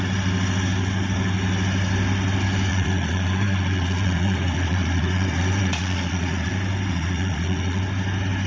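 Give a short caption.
Large ship's diesel engines running steadily with a deep, even hum.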